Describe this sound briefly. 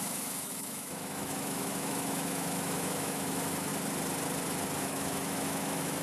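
Grain sorting machine running steadily, its vibrating sieve tray and cleaning blower fan making a continuous mechanical hum and hiss.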